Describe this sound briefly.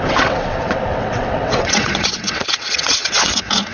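Workbench handling noise: scattered clicks and taps of small metal wedges and tools being picked up and set down, with light jangling, over a steady background hum.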